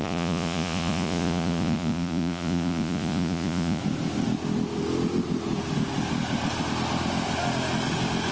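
ATV engine running loud and steady under load as the four-wheeler ploughs through a deep, water-filled mud hole.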